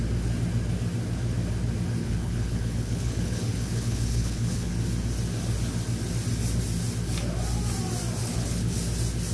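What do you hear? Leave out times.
A steady low hum or rumble, like a motor running, holding an even level throughout.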